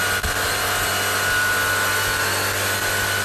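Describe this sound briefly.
A steady whirring machine noise: an even hiss with a low hum and a thin high whine.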